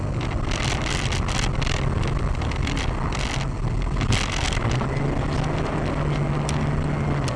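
A car driving on a snow-covered road, picked up by a dashcam microphone inside the car: a steady low engine hum under loud road noise, with frequent short knocks and rattles.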